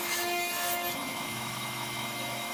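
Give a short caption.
CNC engraving-milling machine spindle cutting into a brass plate under running coolant, with a steady high whine.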